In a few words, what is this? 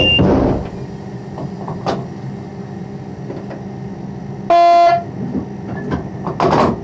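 diesel railcar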